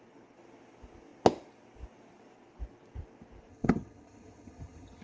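Small pliers handled on a door lock actuator's retaining clip and set down on a workbench: two sharp clicks about two and a half seconds apart, with a few faint knocks between. The clip is not yet seated.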